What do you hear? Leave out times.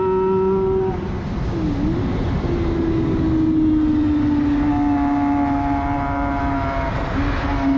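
Racing motorcycle engine running at high revs at speed.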